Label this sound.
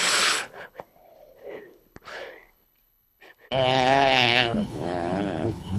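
farm animal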